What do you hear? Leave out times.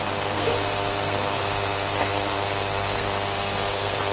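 Steady electrical mains hum with a buzzy row of overtones and background hiss from the recording chain, unchanging throughout.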